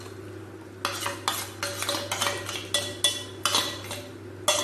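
Steel spoon scraping and clinking against a steel bowl and pan as a wet ground paste is scraped out. It starts about a second in, as a dozen or so irregular metallic strokes with short ringing.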